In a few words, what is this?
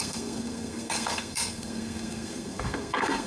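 spatula and pan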